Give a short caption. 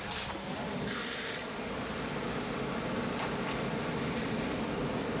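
A steady engine hum under a hoseline.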